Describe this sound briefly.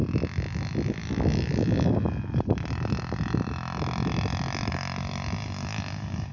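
Wind buffeting the microphone.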